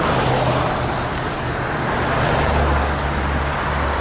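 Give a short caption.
Vehicle noise: an even rumble that swells and eases.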